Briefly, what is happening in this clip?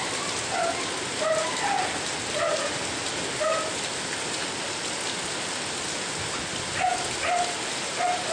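Heavy rain falling steadily.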